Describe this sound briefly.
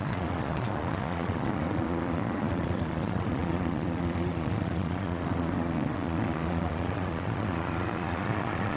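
Steady traffic noise on a busy city road: cars and buses running past, with a low engine hum underneath.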